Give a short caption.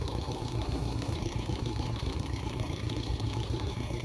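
JCB 3DX backhoe loader's diesel engine idling steadily, with an even, rapid chug.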